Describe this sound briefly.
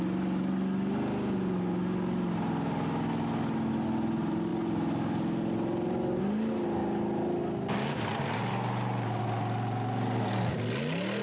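Lifted Chevy pickup's engine revving up and down as it wades through a river, with water splashing around its big mud tires.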